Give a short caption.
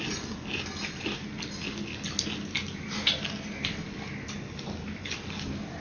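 Close-up eating sounds: fingers mixing rice and fish curry on plates, with wet chewing and lip smacks. These come as many short, moist clicks at an irregular pace.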